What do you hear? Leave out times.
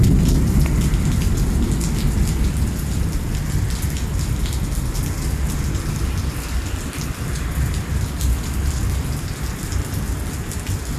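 Heavy rain pouring steadily onto pavement in a thunderstorm.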